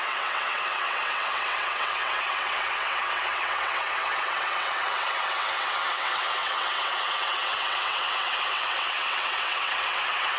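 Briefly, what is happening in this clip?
Piko V 200 model diesel locomotive and its train running along model railway track: a steady mechanical whirr and rattle of motor, gears and wheels on the rails.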